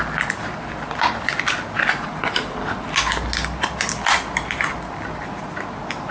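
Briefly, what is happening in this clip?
Die-cut card pieces of a toy plane kit being pressed out of their sheet and handled: irregular small snaps, crackles and rustles of card.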